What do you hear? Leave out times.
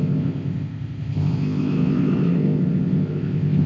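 Rock buggy engine revving hard in repeated bursts, the pitch climbing and dropping again and again as the buggy crawls up a rocky creek bed.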